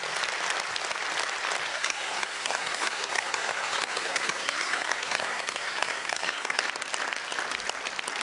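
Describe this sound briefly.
Audience applauding in a hall.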